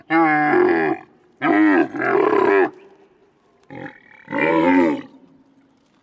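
Dromedary camels calling: a run of drawn-out, wavering calls about a second each, with a short one about three and a half seconds in.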